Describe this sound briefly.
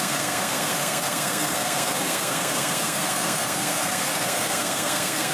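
Heavy rain in strong wind.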